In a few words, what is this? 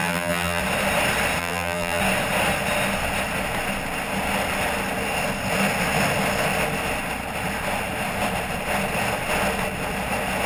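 motorcycle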